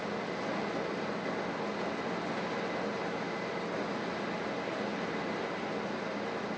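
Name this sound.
lathe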